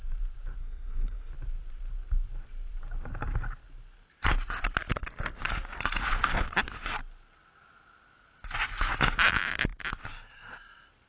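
Air buffeting the plane-mounted camera's microphone: a low rumble, then two loud rushes of air noise of about two to three seconds each. Each rush starts abruptly and trails off.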